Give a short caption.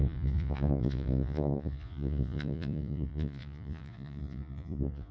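Bicycle ridden along a paved path: rumble of tyres and frame, with scattered light clicks and rattles.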